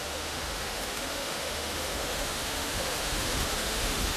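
Steady rushing wind noise, with uneven low rumbling from wind buffeting the microphone.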